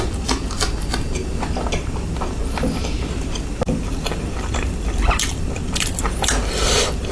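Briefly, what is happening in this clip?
Close-miked chewing and biting of spicy chicken masala curry and naan, with scattered crisp crunches from raw onion and cucumber salad, over a faint low hum.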